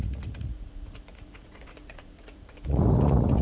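Typing on a computer keyboard: a quick run of light key clicks as a web address is keyed in. Two louder, low, muffled rushes of noise come through under the clicks, one at the start and one near the end.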